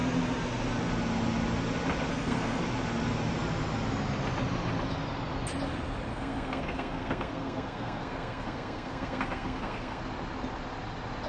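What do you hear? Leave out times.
Class 172 Turbostar diesel multiple unit running on the rails.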